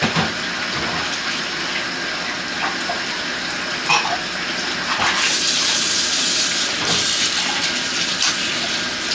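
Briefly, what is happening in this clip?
A ragdoll cat crunching dry kibble: irregular sharp crunches and clicks as it bites and chews the pellets from a plastic bowl.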